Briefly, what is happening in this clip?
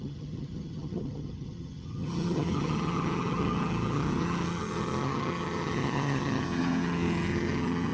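Dodge Charger Daytona's HEMI V8 doing a burnout.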